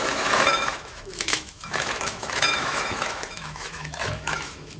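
Crisp cocoa petit beurre biscuits being snapped and crumbled into rough pieces by hand in a bowl: irregular crackling and snapping.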